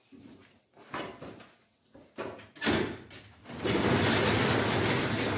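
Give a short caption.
Overhead sectional garage door being raised.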